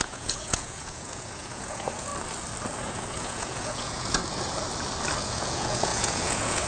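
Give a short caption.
Beef sirloin slices sizzling steadily on a hot cast-iron cauldron-lid griddle. Sharp metallic clicks of tongs and kitchen scissors come here and there as the meat is turned and cut.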